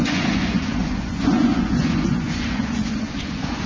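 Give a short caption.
Metro escalator machinery running: a steady, continuous low mechanical rumble.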